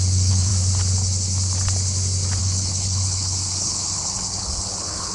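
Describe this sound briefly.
A steady high-pitched chorus of insects shrilling in dry scrubland, with a fine pulsing rhythm.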